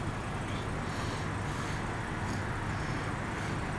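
Steady road traffic noise from passing vehicles on an urban street.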